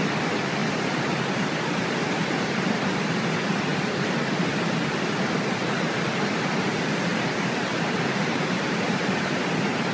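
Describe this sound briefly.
Waterfall.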